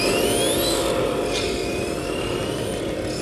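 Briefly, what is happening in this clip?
Radio-controlled MAN TGS race truck model driving, its sound module playing a simulated truck engine through the onboard speaker, the engine note falling and rising with the throttle.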